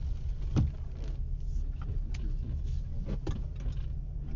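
Off-road Jeep's engine running steadily under load on a muddy trail, with several sharp knocks and clunks from the vehicle as it goes.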